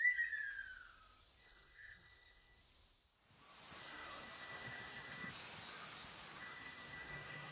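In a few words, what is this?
insects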